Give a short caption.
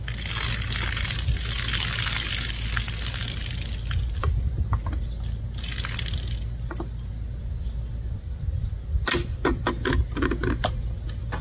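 Knife cutting test on a medium plastic bottle.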